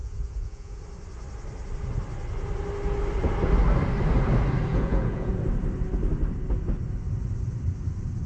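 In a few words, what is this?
train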